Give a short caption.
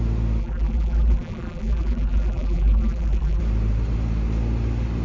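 A motor vehicle's engine running with a steady low rumble as it drives.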